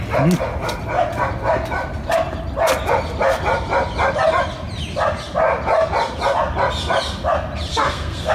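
A dog barking over and over, a rapid run of short barks at about three a second.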